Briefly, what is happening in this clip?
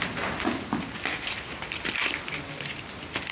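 Scattered crunches and clicks of brick rubble and gear shifting as players move and settle, in a small echoing room.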